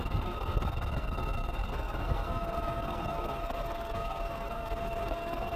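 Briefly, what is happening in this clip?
Military helicopters and tiltrotor aircraft in flight: continuous rotor and turbine noise with a steady high whine. The mix of tones shifts abruptly a few times.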